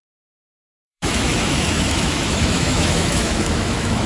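Complete silence for about the first second, then outdoor background noise, a steady even hiss, starting suddenly.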